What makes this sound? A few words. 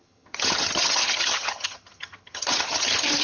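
plastic bag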